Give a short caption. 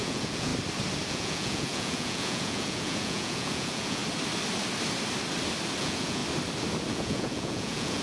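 Loud, steady rush of whitewater pouring over a river weir, the river running high from a dam release.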